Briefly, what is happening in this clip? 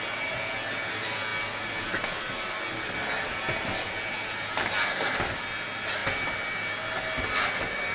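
Stick vacuum cleaner running steadily while a Belgian Malinois bites at its plastic floor head, with several sharp knocks and scrapes of the head against teeth and floor.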